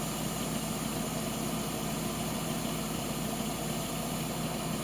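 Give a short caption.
Tandem-axle farm dump truck's engine idling steadily while its raised grain box is lowered on the hoist.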